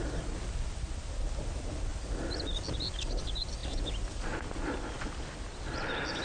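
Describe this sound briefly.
Outdoor ambience on a windy dune path.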